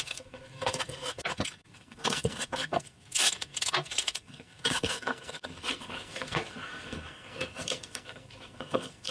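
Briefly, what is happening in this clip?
Masking tape being torn off into short strips and pressed down by hand, a string of short, irregular tearing and rustling sounds with a few louder sharp ones.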